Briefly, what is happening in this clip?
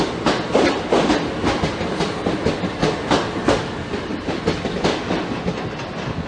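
Passenger multiple-unit train running along the platform.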